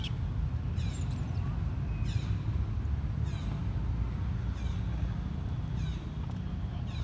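An animal calling over and over: short, high-pitched calls that slide downward, about one a second, over a steady low rumble.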